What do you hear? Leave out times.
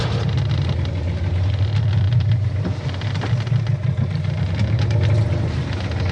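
Fishing boat's engine running steadily with a knocking beat.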